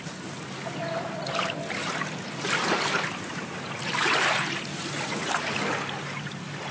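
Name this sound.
water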